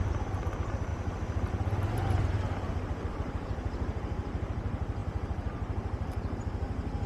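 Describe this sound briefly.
Honda Beat scooter's small single-cylinder four-stroke engine running at low speed under the rider, with a steady fast firing pulse.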